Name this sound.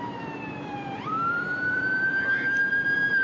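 siren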